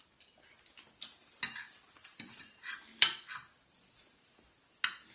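Knife and fork clinking and scraping against a plate as food is cut and eaten, a few sharp clinks among softer scrapes, the loudest about three seconds in.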